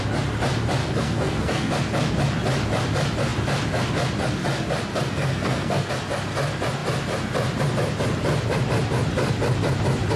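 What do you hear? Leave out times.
Coal-fired 1924 H.K. Porter saddle-tank steam locomotive (14x22 cylinders) working hard up a grade under load, with a fast, steady beat of exhaust chuffs from its stack. The beat grows louder as it approaches.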